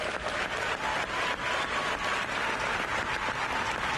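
A large audience applauding steadily: many hands clapping at once in a dense, continuous patter.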